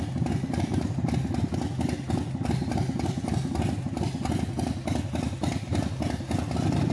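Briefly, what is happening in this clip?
Motorcycle engine idling.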